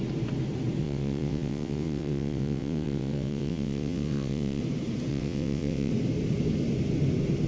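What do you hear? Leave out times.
Airliner jet engines heard from inside the cabin.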